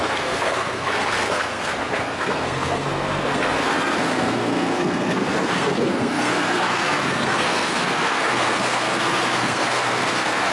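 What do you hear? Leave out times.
A small motorboat underway: its engine runs steadily under a constant rush of water splashing past the hull and wind on the microphone.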